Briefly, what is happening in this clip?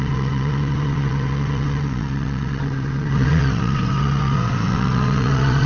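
Suzuki DRZ400SM's single-cylinder engine with a Lextek carbon exhaust, running while the bike is ridden at low road speed.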